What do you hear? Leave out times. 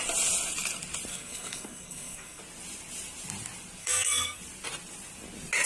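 Stainless steel utensils and bowls clinking and knocking.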